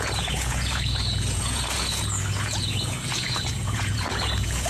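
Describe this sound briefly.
Footsteps walking slowly along a wooden boardwalk over water: a steady run of irregular knocks and taps, with some water sloshing.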